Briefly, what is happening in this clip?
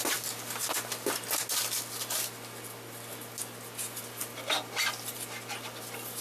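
Irregular metallic clicks, knocks and scrapes of a long steel lathe lead screw being slid out lengthwise through its brackets on an old Vernon lathe, coming in clusters.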